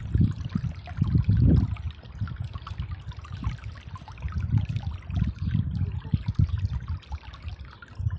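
A shallow stream trickling over rocks, with irregular low rumbles and thuds louder than the water, strongest in the first two seconds.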